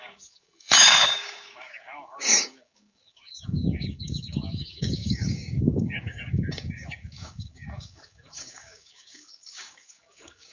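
Two gunshots about a second and a half apart, each followed by a ringing tail, then a fainter clang a second or so later.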